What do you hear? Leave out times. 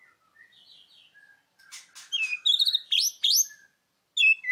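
White-rumped shama singing in short whistled phrases.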